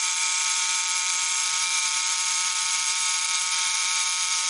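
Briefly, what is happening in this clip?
Benchtop milling machine face-milling a steel bar in a vise: a steady, high-pitched machining whine from the spinning cutter and spindle.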